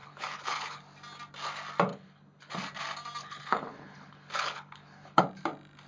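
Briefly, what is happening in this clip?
Small electric drive of a miniature model tugboat running in short irregular bursts, its propeller churning the water in a washbasin, with scraping noises and a few sharp knocks as the wooden hull bumps the basin.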